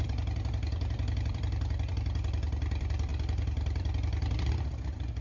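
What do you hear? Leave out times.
2006 Harley-Davidson Dyna Wide Glide's fuel-injected Twin Cam 88 V-twin running through its stock mufflers.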